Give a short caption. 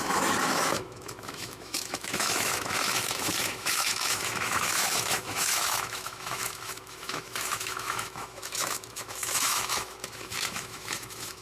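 Plastic stretch wrap on a cardboard box being slit with a utility knife and torn and peeled away, in irregular crinkling and tearing bursts.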